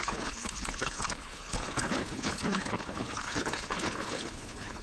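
Downhill mountain bike descending a rough trail at speed: a steady rattle of tyres, chain and suspension, with rapid knocks and clatter as the wheels hit rocks and bumps.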